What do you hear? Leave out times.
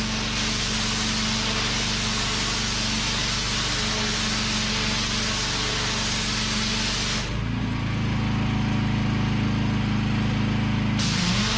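Pressure washer running, its wand spraying water onto concrete with a steady hiss over the engine hum.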